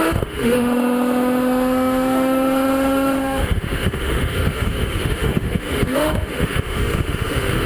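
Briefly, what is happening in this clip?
VW Golf V R32's 3.2-litre VR6 heard from its quad-tip exhaust under way: the engine note climbs in pitch under acceleration several times, cut by short breaks at gear changes, with rougher stretches off the throttle in between.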